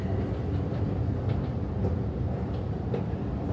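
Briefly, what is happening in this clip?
Escalator running while being ridden upward: a steady low rumble from the moving steps and drive, with a few light clicks through it.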